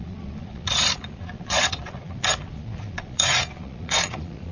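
Socket ratchet clicking in about five short rasping bursts over three seconds as a 14 mm socket runs the crank nut down onto the pedal spindle.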